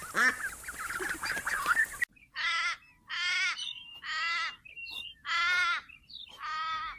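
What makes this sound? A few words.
turkey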